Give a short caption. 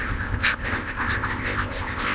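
A large flock of domestic ducks, mostly white Pekins, with geese among them, quacking and honking all at once in a loud, dense, unbroken chorus.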